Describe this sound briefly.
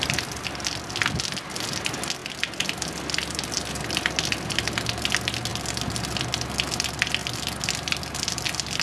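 Thin stream of water pouring from a clear plastic tube and splashing, with many small droplet ticks.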